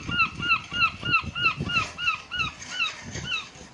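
Gull calling: a rapid run of short, arched, repeated calls, about four a second, that fades out near the end.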